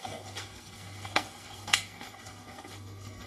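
A glass cup scooping flour out of a paper flour bag into a plastic basin: a few light knocks and taps, spaced apart, over a low steady hum.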